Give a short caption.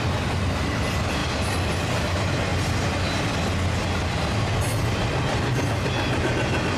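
Double-stack container freight train of well cars rolling past, a steady rumble of steel wheels on the rails.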